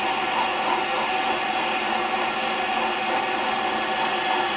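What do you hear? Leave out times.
Small geared electric motor of a toy Thomas train running, a steady whir with rapid clicking from its gears.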